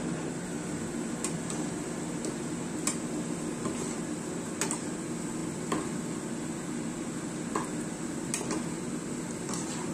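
Dough balls for luqaimat sizzling steadily as they deep-fry in hot oil, while a perforated metal skimmer stirs them and clinks against the pan about seven times.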